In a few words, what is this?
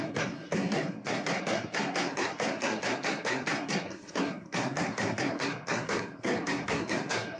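mallet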